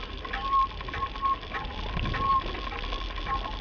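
Bicycle rolling over rough ground, its frame and drivetrain rattling and clicking, with low wind rumble on the microphone.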